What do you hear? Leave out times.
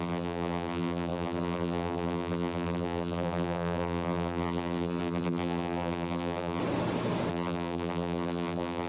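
Ship's engine room machinery running: a loud, steady drone of engines, motor-driven pumps and ventilation together, with a few constant low hums.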